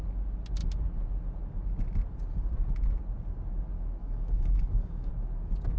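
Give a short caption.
Car driving on a wet, slushy road, heard from inside the cabin: a steady low rumble of road and engine noise, with a few light clicks scattered through it.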